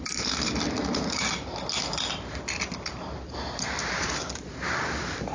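Loose plastic LEGO pieces clicking and clattering as a hand rummages through a pile of them: an irregular run of sharp clicks and rattles, the loudest right at the start.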